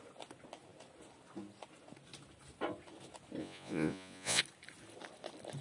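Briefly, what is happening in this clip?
Nutria gnawing a raw carrot close up.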